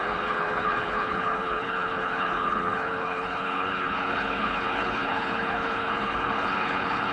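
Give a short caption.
Small 50 cc two-stroke moped engine held at high, nearly steady revs under racing load, heard close up from the rider's helmet, with a slight wavering in pitch as the throttle and ground change.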